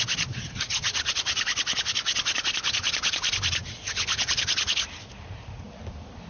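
Bare palms rubbing together briskly in fast, even back-and-forth strokes, working in the fat used to oil a beach-pebble axe puck. The rubbing stops about four and a half seconds in, leaving quieter handling.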